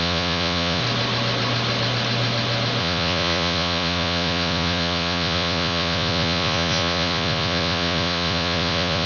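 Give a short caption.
Steady machine hum and hiss from a running room appliance.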